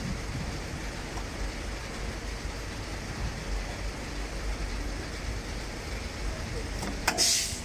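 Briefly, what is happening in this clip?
An electromagnetic sheet metal brake being worked. A low steady hum runs for the first two-thirds and stops at a sharp click.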